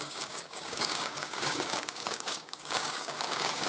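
Brown packing paper being crumpled and rustled by hand while unwrapping, a dense crinkling crackle that starts suddenly.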